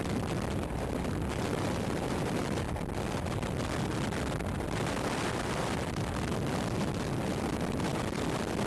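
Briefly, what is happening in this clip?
Passenger train running over a long river bridge, heard from an open carriage window: a steady, loud rumble of wheels on the rails mixed with wind rushing over the microphone, with stretches of louder hiss.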